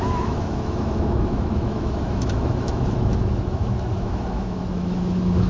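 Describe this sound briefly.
A BMW's engine heard inside the cabin at track speed, easing off and pulling hard again between corners, its pitch falling and rising with the revs, over a constant rush of road and wind noise.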